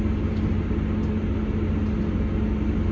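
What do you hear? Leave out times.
Class 159 Sprinter diesel multiple unit heard from inside the passenger saloon: its underfloor Cummins diesel engine and transmission drone over a rumble of wheels on rail.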